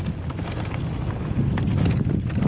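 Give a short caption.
Mountain bike descending a rocky trail at speed: wind rushing over the helmet-mounted microphone, with tyres over rock and the bike rattling in quick knocks and clicks.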